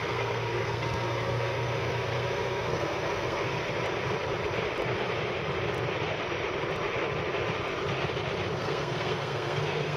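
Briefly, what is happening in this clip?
Motorcycle engine running under way, its pitch shifting up and down several times with the throttle, under heavy wind and road noise.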